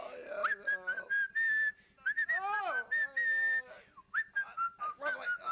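A person whistling a tune in held notes with slides between them; about two seconds in, a lower swooping sound rises and falls.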